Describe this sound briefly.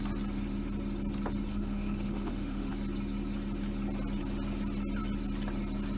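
Steady low drone of a lobster boat's engine running at an even speed, heard from on board.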